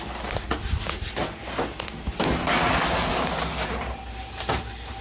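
A disposable aluminium foil pan is handled and slid onto an oven's wire rack: a few light knocks, then a rushing scrape lasting about two seconds, and one sharper knock near the end.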